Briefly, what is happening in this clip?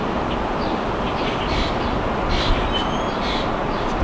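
Outdoor background.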